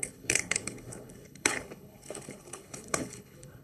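Clear plastic shrink wrap being peeled and pulled off a cardboard phone box by hand, crinkling in short, irregular crackles.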